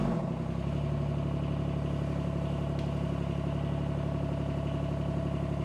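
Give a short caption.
John Deere 332 garden tractor's 16 hp three-cylinder Yanmar diesel engine running steadily as the tractor is driven in, growing louder.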